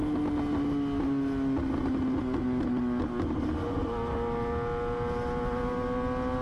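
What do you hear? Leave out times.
Kawasaki ZX-10R inline-four engine running at highway speed.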